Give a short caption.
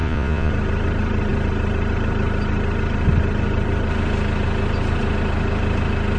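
A campervan's engine idling steadily, heard from inside the vehicle.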